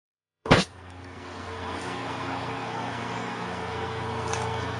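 A sharp knock about half a second in, then a motor vehicle engine running with a steady low hum that slowly grows louder.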